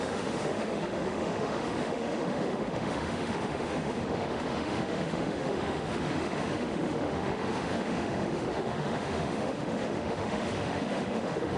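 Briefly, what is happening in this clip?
CSX freight train of covered hopper cars rolling past at close range: a loud, steady rumble of steel wheels running on the rails, unchanging throughout.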